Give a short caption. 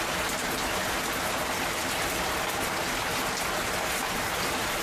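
Steady rain falling, with many individual drops heard as small scattered ticks.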